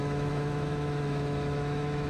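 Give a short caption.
Onboard sound of a Bambino kart's small 50cc two-stroke engine (Comer C50) running on track.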